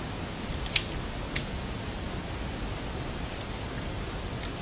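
A few sharp computer mouse and keyboard clicks over faint room hiss: a cluster of about five in the first second and a half, then a quick pair about three and a half seconds in.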